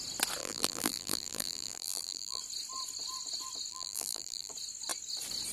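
Crickets chirping steadily, with a few light clicks from handling the steel bowl and flour bottle in the first two seconds and once near the end. About two and a half seconds in comes a quick run of five short peeping notes.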